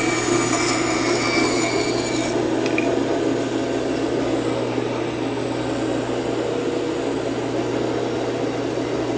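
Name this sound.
band saw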